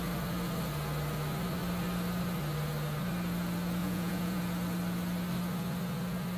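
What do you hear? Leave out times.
Wood-Mizer LX150 portable band sawmill running: its gasoline engine and band blade give a loud, steady hum as the saw head is worked along the log.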